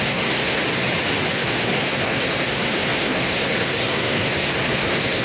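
Steady rush of a small waterfall: thin streams of water pouring down a wall and splashing into the pool below.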